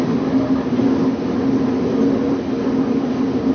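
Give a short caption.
Tokyo Metro new 05 series electric train heard from inside the passenger car while running, a steady hum holding one pitch over even wheel-on-rail running noise.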